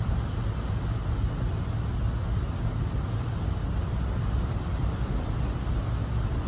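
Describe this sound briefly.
Steady low rumble of a large ferry under way, with wind hissing over the microphone on its open deck.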